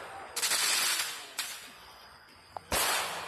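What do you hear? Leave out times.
Consumer aerial fireworks bursting overhead.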